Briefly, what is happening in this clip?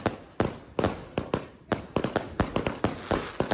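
Consumer firework cake on the road firing a rapid barrage.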